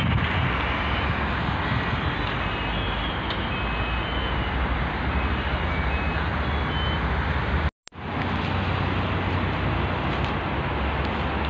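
Steady hum of road traffic with motorbikes and cars, a low rumble under an even noise. The sound cuts out for a moment about seven and a half seconds in, then the same steady noise carries on.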